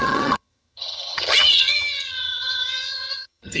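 A cat-like meow drawn out into a long yowl: the pitch sweeps up sharply, then holds steady for about two seconds. Before it, a wavering pitched sound cuts off suddenly about half a second in and is followed by a moment of silence.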